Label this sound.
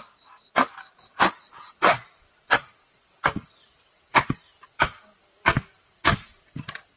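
wood chopping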